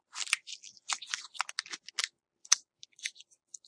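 Foil wrapper of a Pokémon card preview pack crinkling and crackling in short, irregular bursts as fingers pick and pull at it, trying to tear it open. The pack resists opening.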